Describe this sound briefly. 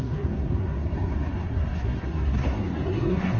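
Freight train of tank cars rolling past close by: a steady low rumble of steel wheels on rail, with a few sharp clicks and clanks from the wheels and couplers.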